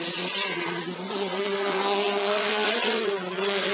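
Autocross race car engine running on a dirt track, its pitch held nearly steady, growing louder about one and a half seconds in.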